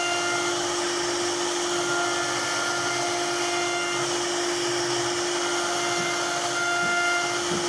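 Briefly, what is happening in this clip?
CNC router spindle motor running with a steady whine while its small cutter carves a relief into solid wood, over a constant cutting hiss.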